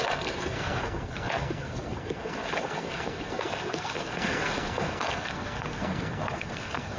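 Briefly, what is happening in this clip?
Water lapping and splashing.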